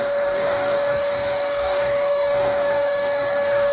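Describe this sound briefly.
Air-fed paint spray gun in use: its air supply runs with a steady whine under an even hiss of spraying air, slowly getting somewhat louder.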